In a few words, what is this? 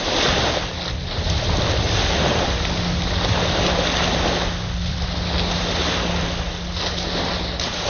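lake waves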